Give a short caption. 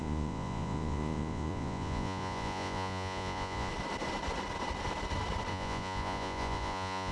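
UH-60 Black Hawk helicopter in flight, heard from its open cabin door.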